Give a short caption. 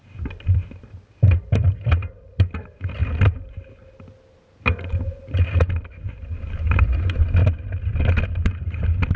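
Mountain bike rolling over a rough dirt trail.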